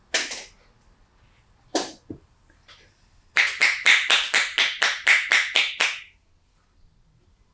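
Hands striking the body in percussive massage: two single slaps, then a quick even run of about eleven clapping strikes, roughly four a second.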